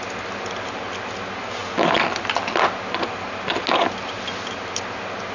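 Small metal pieces clinking and jangling in the hand as a vending machine lock cylinder and its picking tools are handled. The sharpest clinks come in a cluster about two seconds in, then a second group near four seconds and one last click near five seconds.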